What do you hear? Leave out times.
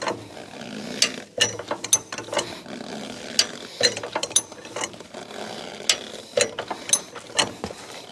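Hi-Lift jack ratcheting as its handle is pumped.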